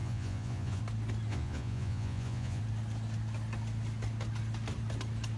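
Ride-on miniature train running along the track: a steady engine hum from the locomotive, with irregular clicking and clacking from the wheels on the rails.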